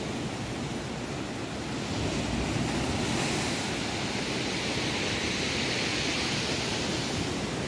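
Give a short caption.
Sea waves breaking over shoreline rocks and washing back through them: a continuous rush of surf that swells and ebbs.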